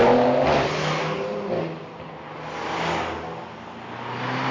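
Performance cars accelerating hard past on the road, their engines revving loudly. The sound is loud at the start, dips, and swells again as another car approaches near the end.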